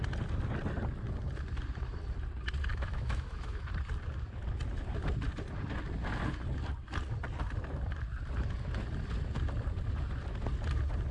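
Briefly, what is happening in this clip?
Wind buffeting the microphone of a camera on a mountain bike riding downhill, with tyres rolling over dry leaves and dirt and the bike clattering over bumps.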